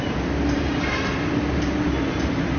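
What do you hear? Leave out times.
Steady city traffic noise: a constant rumble of many vehicles on a busy road, with faint engine tones rising and falling in the mix.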